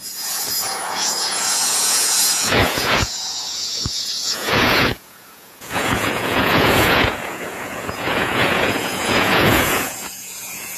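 Fiber laser cutting machine cutting sheet metal: the gas jet at the cutting head hisses in bursts that swell and fade as the head cuts and moves, with a brief silence about four and a half seconds in.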